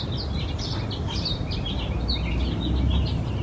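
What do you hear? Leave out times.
Small birds chirping continuously: a dense, overlapping run of short high chirps, over a faint low background rumble.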